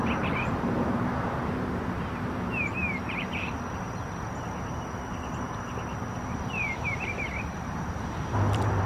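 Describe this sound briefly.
Outdoor ambience.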